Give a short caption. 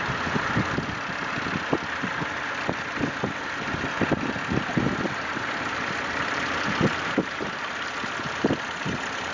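Vintage tractor engines running as they pull ploughs through stubble, with irregular low thumps throughout.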